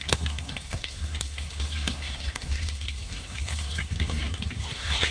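Hot oil crackling and popping in irregular small snaps on freshly deep-fried rat meat, over a steady low rumble.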